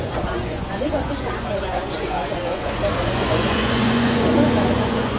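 Street traffic dominated by a double-decker bus's diesel engine running as the bus drives past close by. A steady engine hum is loudest a few seconds in, with people's voices in the background.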